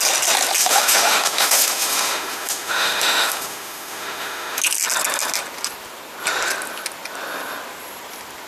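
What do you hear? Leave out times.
Close rustling and crunching from brush and grass as the angler moves on the bank, in irregular bursts.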